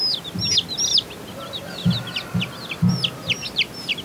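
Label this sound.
chick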